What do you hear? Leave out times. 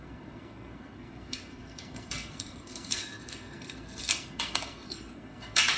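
Tape measure and metal speed square being handled on a concrete floor beside steel tubing.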